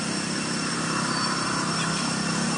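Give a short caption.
Steady outdoor background hum.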